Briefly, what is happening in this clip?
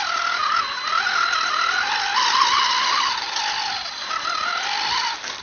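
WLtoys 12428 RC crawler's brushed electric motor and gearbox whining as it drives over sand.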